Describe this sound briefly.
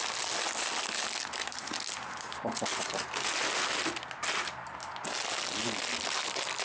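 Plastic and foil sweet wrappers crinkling and rustling as hands rummage through a box of wrapped candies.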